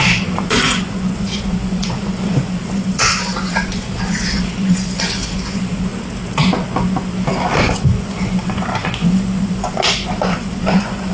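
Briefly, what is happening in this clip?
Scattered clicks and knocks of a ThinkPad Edge laptop's plastic case being handled: turned over, its lid opened, and fingers pressing along the keyboard edge.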